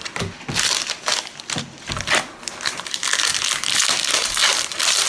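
Trading card pack wrapper crinkling and tearing as it is pulled open by hand, in quick irregular crackles that are loudest about four to five seconds in.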